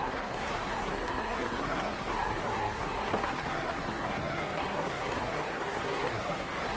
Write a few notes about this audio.
Brook, In the river, stream, traffic sound, birds, Zoom H2n MS+XY